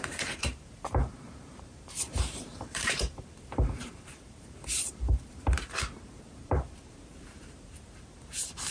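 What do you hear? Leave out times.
A deck of thick, slick-finished oracle cards being shuffled through by hand, one card slid off the front and tucked behind the rest at a time.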